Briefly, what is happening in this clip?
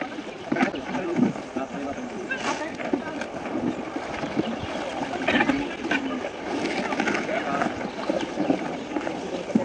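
Many voices talking at once, a general background chatter with no clear words.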